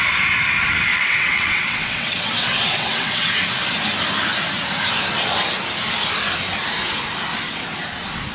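Jet aircraft engines heard across an airfield. A high whine of several steady tones fades out over the first two seconds and gives way to a steady jet rush.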